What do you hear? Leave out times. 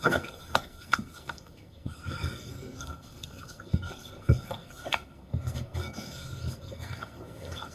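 Spoon stirring a thick sauce in a mixing bowl, with faint, irregular clicks and scrapes of the spoon against the bowl.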